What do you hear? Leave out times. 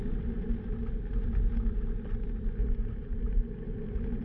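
Wind rushing over a helmet-mounted camera's microphone under an open parachute canopy, with the slider fabric flapping.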